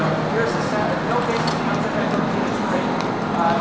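Hoofbeats of thoroughbred racehorses galloping on a dirt track, with indistinct voices in the background.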